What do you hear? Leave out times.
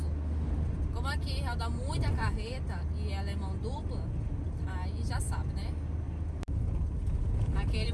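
Steady low road and engine rumble inside a moving car's cabin on a highway, with a voice running over it through most of the stretch.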